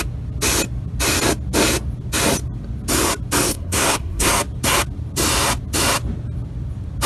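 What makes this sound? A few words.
airbrush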